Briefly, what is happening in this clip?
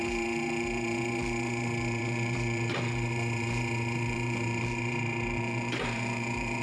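Rotary two-post car lift's electric hydraulic pump motor running with a steady whine as it raises a car.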